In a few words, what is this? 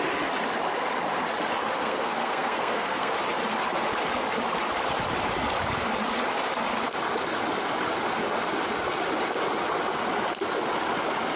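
stream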